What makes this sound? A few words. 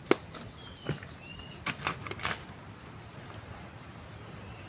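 blowing on fire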